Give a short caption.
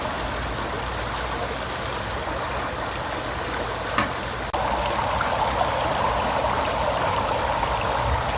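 Shallow stream running fast over stones.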